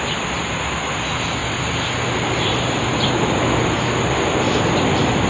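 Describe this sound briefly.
Steady outdoor background: an even noise bed with a constant high insect drone, and a few faint short chirps scattered through it.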